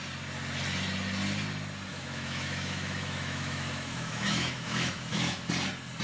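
Freshly rebuilt three-cylinder diesel engine of a small Chinese 4x4 tractor running on its first start after the rebuild, steady at first, then with a series of short louder pulses in the second half.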